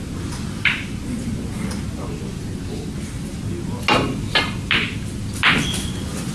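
Snooker shot: a sharp click of the cue tip striking the cue ball about three and a half seconds in, followed within about a second and a half by three more hard clacks as the ball strikes cushions and another ball. A single lighter click about half a second in.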